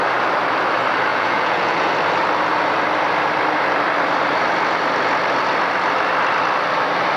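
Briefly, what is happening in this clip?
Farm-stock pulling tractor's diesel engine running loud and steady while hooked to the pulling sled before its pull.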